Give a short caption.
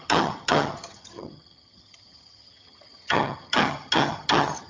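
Wooden mallet striking a wood chisel as it cuts into a timber beam.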